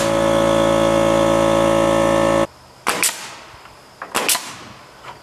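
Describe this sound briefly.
Pneumatic nail gun firing nails into rough-sawn wooden boards, about nine sharp shots in irregular bursts.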